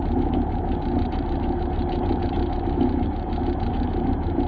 Cronulla, NSW, Australia - Ferry From Bundeena To Cronulla, Contact Microphones On The Metal Rail
Two JrF contact microphones (c-series) to a Tascam DR-680.